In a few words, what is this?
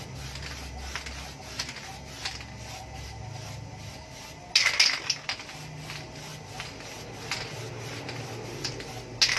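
spray can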